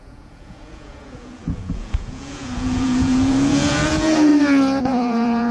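Rally car speeding past on a gravel stage, its engine at high revs. The engine note climbs and grows louder as the car nears, with a hiss of thrown gravel, then drops in pitch about four and a half seconds in as the car goes by.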